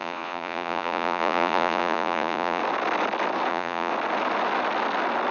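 Atlas V 421 rocket at liftoff, its RD-180 first-stage engine and two solid rocket boosters firing: a loud, steady, crackling roar of rocket exhaust that builds over the first couple of seconds and then holds.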